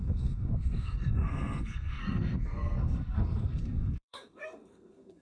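A pug making whining, bark-like calls over a loud low rumble. After a sudden cut near the end, one short, quieter whine from a puppy.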